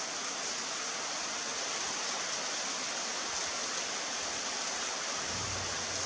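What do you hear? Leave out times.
Heavy rain falling, a steady loud hiss.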